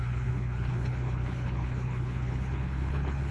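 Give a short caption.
Komatsu D20P-7 crawler dozer's diesel engine running steadily as the machine drives across gravel.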